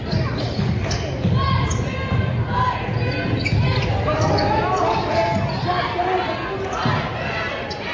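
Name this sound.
basketball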